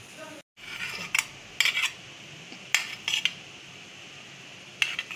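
Stainless-steel idli plate and utensils clinking and scraping against a steel bowl as steamed grated tapioca is knocked and scraped off the plate. The sound comes in about five short, sharp clusters, a second or so apart.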